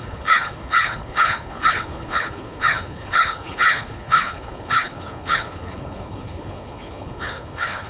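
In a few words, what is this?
hawk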